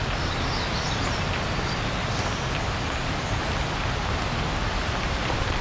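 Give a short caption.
Steady outdoor forest ambience, a constant noisy hiss with low rumble.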